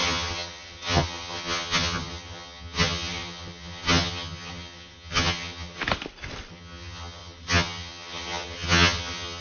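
Footsteps crunching and snapping through the debris of a forest floor strewn with fallen pine wood, at an uneven walking pace of about one step a second.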